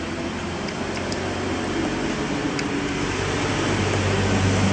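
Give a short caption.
A motor vehicle passing on the street.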